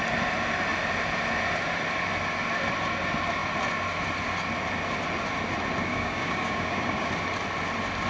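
Outrigger bangka boat's engine running at a steady pitch while the boat is under way, an even drone over the rush of water past the hull.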